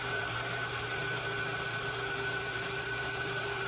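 Toner vacuum running steadily with an even hum, sucking the last old developer out of a copier's developer unit.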